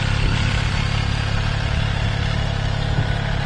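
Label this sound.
motorcycle engine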